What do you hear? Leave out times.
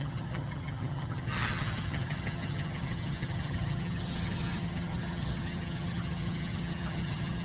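Several diesel-electric freight locomotives running under load as they pull a train past, a loud, steady, deep engine rumble.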